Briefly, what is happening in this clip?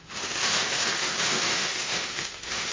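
Clear plastic bag of crisped rice cereal crinkling and rustling as it is handled, the cereal shifting and rattling inside.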